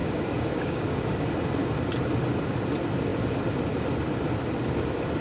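Steady low rumble of a running car, heard from inside the cabin, with two faint clicks about a half and one and a half seconds in.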